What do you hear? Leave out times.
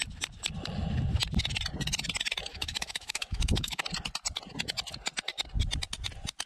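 Tip of a Cold Steel SR1 tanto knife's CPM S35VN steel blade stabbed again and again into a stone block.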